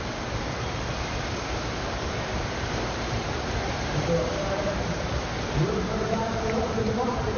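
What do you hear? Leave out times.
Steady loud rush of water from a FlowRider double-jet sheet-wave machine, a thin sheet of water pumped at speed up the ride surface.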